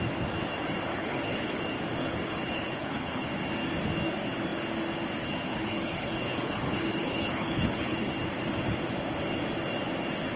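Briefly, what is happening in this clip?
Jet airliner engines running steadily, heard at a distance at an airport. First comes a Boeing 787 taxiing.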